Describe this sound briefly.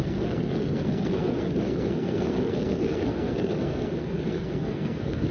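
Ocean surf and wind on the microphone make a loud, steady low rumble.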